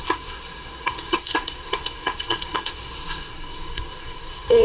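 Phone number being dialed on a telephone keypad: a quick run of about ten short keypad beeps, about four a second, right after the dial tone cuts off. Near the end the steady telephone ringback tone starts as the call begins ringing.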